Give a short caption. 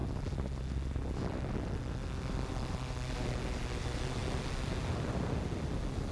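Yuneec Typhoon G quadcopter's motors and propellers running in flight: a steady rotor hum under a rushing noise.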